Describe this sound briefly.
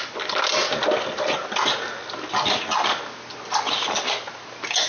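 English Bulldog eating greedily from a metal bowl: a rapid clatter of chewing and food knocking against the bowl.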